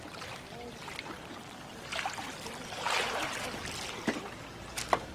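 Soft waterside noise while a fishing rod is cast and its tackle handled: a short swishing rush about two and a half seconds in, then a few sharp clicks near the end.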